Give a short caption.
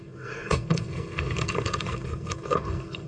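Small screwdriver working the screw and plastic back cover of a wireless doorbell receiver: scattered sharp clicks and plastic knocks.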